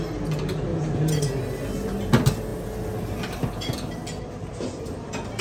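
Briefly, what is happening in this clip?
Breakfast-room clatter: dishes and cutlery clinking over a low murmur of voices.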